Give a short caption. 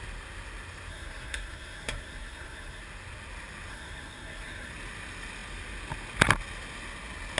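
Steady rush of wind and engine noise inside a small skydiving aircraft's cabin with the door open, with a few sharp knocks.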